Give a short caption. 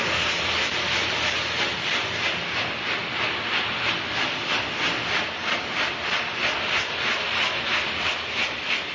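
Pet food processing line machinery running: a steady, loud hiss of fans and motors.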